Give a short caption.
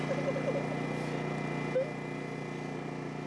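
A small engine running steadily at one constant speed.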